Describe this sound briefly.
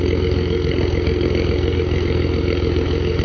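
Jeep Cherokee XJ idling steadily after a cold start through a 2.5-inch side-exit exhaust with a stainless Nexus center-inlet, center-outlet muffler, the tailpipe exiting just ahead of the rear wheel.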